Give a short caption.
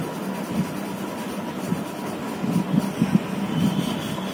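Pencil sketching on paper: soft, irregular scratching strokes as a bird outline is drawn, over a steady background hum.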